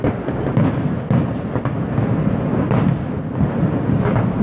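Aerial fireworks display bursting: a string of about seven booms in under five seconds, the loudest about a second in, over a continuous rumble of noise between them.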